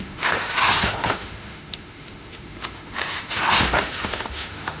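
Pages of a glossy paper catalog being turned and smoothed by hand: two papery swishes, one about half a second in and a longer one around three to four seconds in, with a few small ticks between.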